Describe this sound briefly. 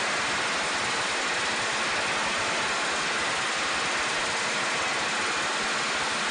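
Pneumatic rivet gun hammering continuously against a hot rivet in a steam locomotive boiler sheet, forming the rivet head.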